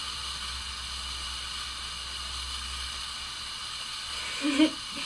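Steady hiss of recording noise over a low hum, then a brief voiced sound, a short hum or syllable, near the end; the sound then cuts off abruptly.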